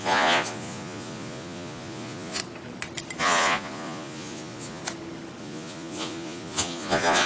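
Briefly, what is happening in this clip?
Small plastic model-kit parts of a Bandai G-Frame figure being handled and pressed together: scattered light clicks and rattles.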